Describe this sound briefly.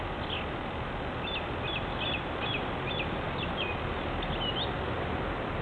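A small bird chirping faintly.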